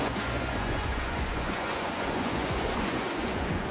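Surf washing and breaking on the beach, with wind buffeting the microphone. A louder rush cuts off abruptly just after the start, then a steady wash of waves continues.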